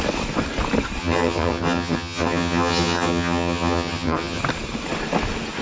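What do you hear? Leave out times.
Mountain bike riding down a rocky, technical trail: tyres rolling and knocking over stones and roots, with the bike rattling and clunking irregularly throughout, and some wind noise on the microphone.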